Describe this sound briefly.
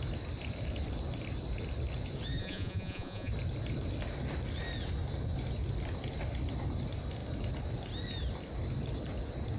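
Wild birds calling.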